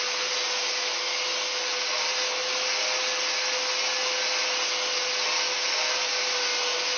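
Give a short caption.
Angle grinder running steadily as its disc grinds the folded edge off a car door skin, a high whine over a hiss.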